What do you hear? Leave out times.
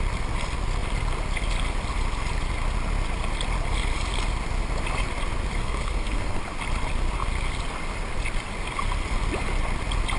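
Water splashing and lapping around a sea kayak as it is paddled through light chop, over a steady low rumble.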